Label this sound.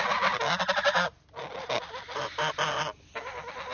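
goose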